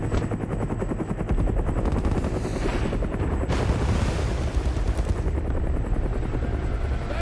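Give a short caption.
Semi-automatic pistol shots at an outdoor range, fired one after another at an irregular pace through the whole stretch, with more shots going off along the firing line. A steady low rumble lies under the shots.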